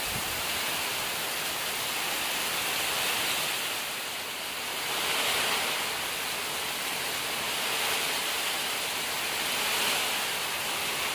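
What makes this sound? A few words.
rain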